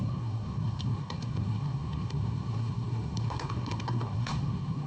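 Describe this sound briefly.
Computer keyboard typing: scattered keystrokes.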